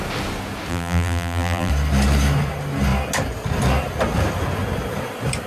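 Off-road vehicle engine running and revving in uneven spurts, loudest a second or two in, with a few sharp knocks.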